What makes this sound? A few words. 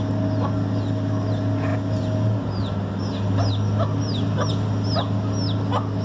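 chicken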